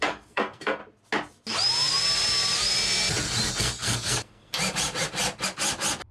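Cordless drill spinning up and drilling into wood for about two seconds, its motor whine rising in pitch as it speeds up. Quick scraping strokes on wood come before and after it.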